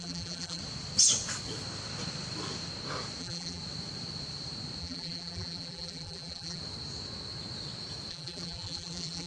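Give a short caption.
Steady, high-pitched insect trilling in the evening, joined by a few short, sharp monkey squeals.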